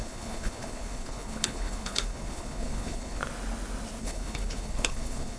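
Scattered small sharp clicks and ticks as an Allen key turns and seats a screw in a SmallRig NP-F battery adapter plate, over a low steady hum.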